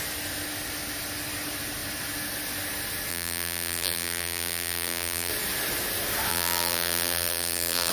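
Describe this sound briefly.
Five-axis vertical machining centre running with a steady mechanical hum and a tone that comes and goes.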